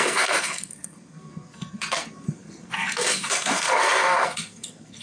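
Hands handling a plastic fibre-optic media converter, its power adapter and cables: scattered clicks, knocks and clatter, with a longer rustle about three and a half seconds in while the power plug goes to a wall power strip.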